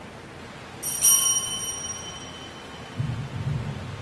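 A single strike of an altar bell about a second in, its ringing tone fading away over about a second, marking the priest's genuflection after the elevation of the consecrated host. A brief low sound follows near the end.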